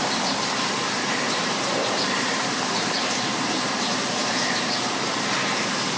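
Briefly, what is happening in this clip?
Heavy rain falling steadily, with short bird chirps heard now and then over it.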